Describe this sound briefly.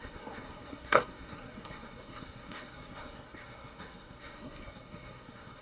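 Plastic jug knocked down on a stainless-steel stall counter.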